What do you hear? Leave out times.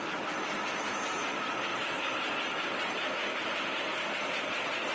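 Workshop machinery running with a loud, steady, rapid mechanical clatter.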